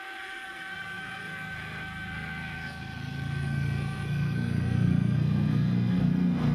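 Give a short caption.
70mm 12-blade electric ducted fan in an RC jet model, run on a 3S LiPo, whining steadily under throttle.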